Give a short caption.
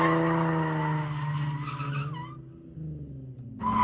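Nissan 350Z sliding through spins: tires squealing loudly over the V6 engine revving.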